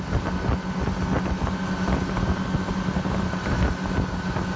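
Snowmobile engine running steadily under way, with frequent knocks and jolts from riding over rough snow and ice, and wind buffeting the microphone.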